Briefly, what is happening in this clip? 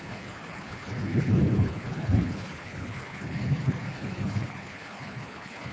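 Heavy rain pouring steadily, with thunder rumbling over it.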